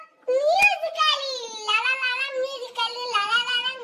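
A young girl's high-pitched voice singing long, wavering held notes, with a short knock about a second in.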